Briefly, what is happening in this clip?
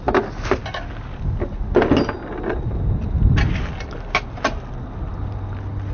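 Small metal parts being handled.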